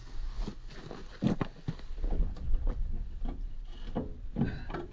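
Irregular clicks, knocks and clunks of hands working on parts in a truck's engine compartment, over a constant low rumble.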